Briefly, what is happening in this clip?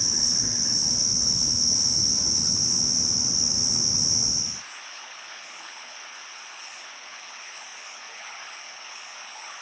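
Chorus of night insects, mainly crickets, giving a steady high-pitched trill.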